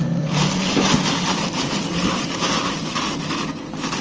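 Light crinkling of a plastic sheet and a metal spoon scraping through cassava dough as it is scooped and shaped into balls, heard as a faint steady crackle.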